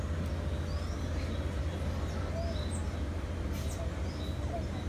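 Smooth-coated otters, a family with pups, giving short high-pitched chirps about every half second, over a steady low rumble.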